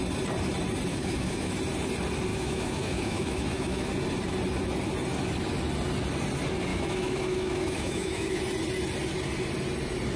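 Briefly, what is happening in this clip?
A 450 mm circular rip saw running and ripping 54 mm teak boards: a loud, steady machine drone with a constant tone.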